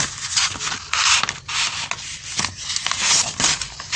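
Paper rustling and rubbing as hands handle and smooth the pages of a grid-ruled notebook, in a quick run of irregular scraping bursts with a few sharp crackles.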